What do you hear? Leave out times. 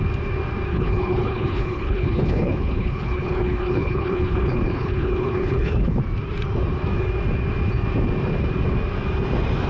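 Trek Powerfly 4 e-bike riding along a wet road: steady tyre and wind noise with a constant whine from the motor, and an occasional knock from the bike.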